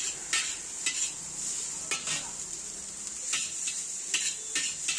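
Metal ladle scraping and clanking against a large wok as noodles are stir-fried, in uneven strokes over a steady high hiss.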